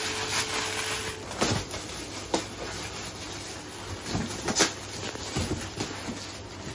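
Plastic gift bags and gift wrapping rustling and crinkling as they are handled and opened, with irregular short crackles and a few soft taps.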